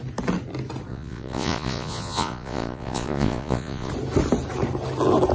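Cardboard box and paper packaging being handled and unpacked: scattered rustles, scrapes and light taps.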